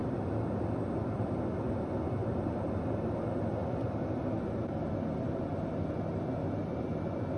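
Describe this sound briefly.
Single-engine light aircraft's piston engine and propeller running steadily, heard from inside the cockpit during final approach and landing.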